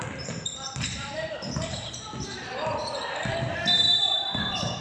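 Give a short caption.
Youth basketball game in a large, echoing gym: a basketball bouncing on the hardwood court amid players' and spectators' voices. Short, shrill referee whistle blasts sound a few times.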